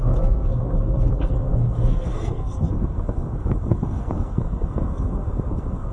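Steady low rumble of a car driving, picked up inside the cabin by a dashcam, with scattered small clicks and knocks and a sharper click near the end.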